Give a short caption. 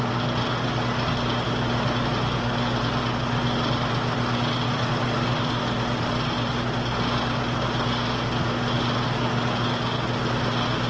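Film projector running: a steady mechanical whirr over a constant low hum.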